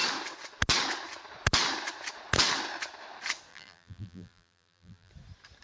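Shotgun fired five times at about one shot a second, each shot with a short echo trail, the last one fainter. After that come only faint handling sounds as the gun is lowered.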